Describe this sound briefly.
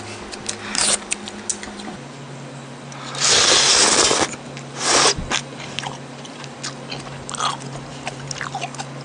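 Close-miked noodle eating from a bowl of ramyeon: small clinks of a metal spoon and chopsticks against the bowl.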